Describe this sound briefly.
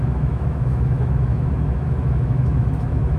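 Steady low rumble of a moving vehicle.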